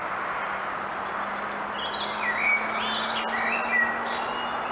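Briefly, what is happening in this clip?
Songbirds singing in short, varied chirping phrases over a steady hiss.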